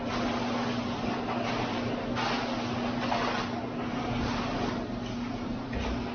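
Concrete pump running with a steady low hum while wet concrete gushes from the line hose in irregular surges, with rakes scraping through the fresh concrete.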